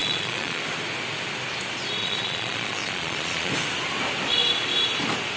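Aftermarket power tailgate on an MG ZS closing under remote control: short high beeps repeat about every two seconds while it moves, and brief knocks sound in the second half as it shuts.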